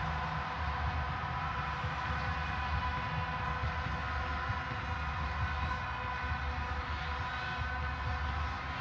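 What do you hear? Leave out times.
Football stadium ambience: a steady drone of many held horn tones over a low crowd rumble.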